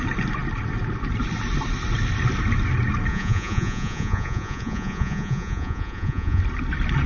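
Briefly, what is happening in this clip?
Underwater sound on a scuba dive.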